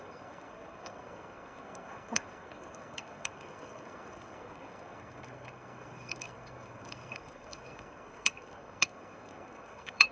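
Metal spoons and forks clinking and scraping against ceramic plates as people eat: scattered sharp clinks, sparse at first and coming more often and louder in the second half, over a steady background hiss.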